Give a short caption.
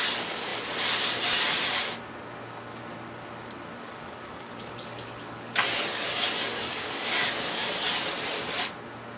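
Garden hose spray nozzle jetting water onto a muddy RC crawler's chassis and tyres and the concrete beneath.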